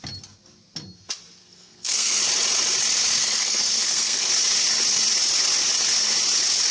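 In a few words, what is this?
impact wrench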